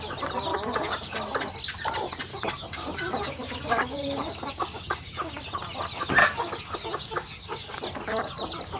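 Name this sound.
chickens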